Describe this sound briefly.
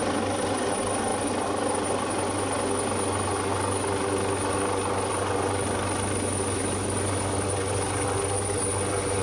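AgustaWestland AW139 twin-turbine helicopter descending to land: loud, steady rotor and engine noise.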